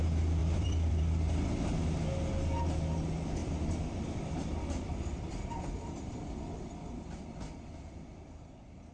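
O scale model train running on the layout's track: a low steady hum with faint clicks. It fades away gradually as the train pulls off into the tunnel.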